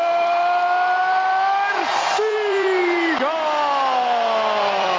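A ring announcer's voice calling out a fighter's name before a boxing bout, each syllable stretched into a long held note with a short hiss between. The last drawn-out syllable slides slowly down in pitch.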